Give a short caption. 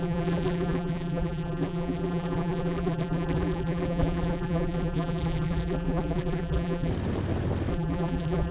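Harley-Davidson Road Glide's V-twin engine running at a steady cruise, with wind rushing over the microphone.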